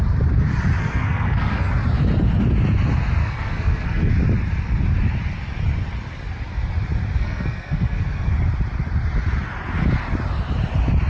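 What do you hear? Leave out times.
Wind buffeting an outdoor microphone: a loud, uneven, gusting low rumble with a rushing hiss above it that swells a couple of times.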